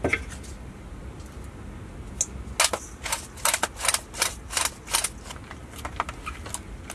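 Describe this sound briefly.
Metal cookware clattering: a spatula and pan knocking and scraping against a stainless steel mixing bowl in a quick run of clicks.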